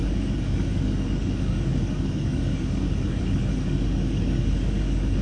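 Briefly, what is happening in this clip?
Cabin noise of a Boeing 737-700 climbing out: a steady, loud, low rumble of airflow and its CFM56-7B turbofan engines, with faint steady high engine tones above it.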